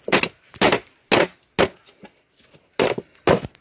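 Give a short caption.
A rusty split metal pipe being prised open and pressed flat by hand, with irregular creaks, scrapes and knocks of the metal.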